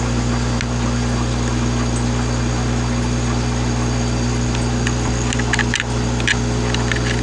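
Steady low hum with an even hiss, broken by one sharp click about a second in and a quick cluster of sharp clicks about six seconds in.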